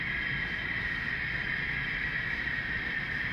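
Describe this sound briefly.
Model train running along the layout track: two model diesel locomotives and their cars make a steady whirring hiss with a high running tone.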